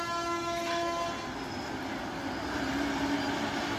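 A vehicle horn blares for just over a second, briefly broken partway through, then stops. A steady background rumble runs throughout.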